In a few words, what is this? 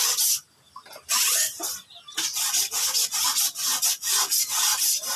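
scraping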